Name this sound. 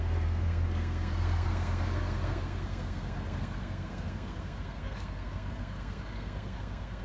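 construction machinery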